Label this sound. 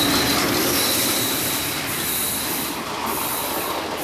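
passenger train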